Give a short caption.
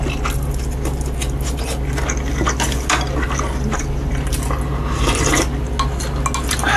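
Close-up eating sounds: chewing and a couple of slurps of hotpot broth from a spoon, with sharp clinks of spoon and chopsticks against bowls, over a steady low hum.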